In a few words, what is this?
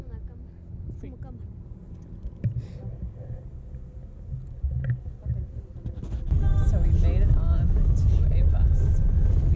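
bus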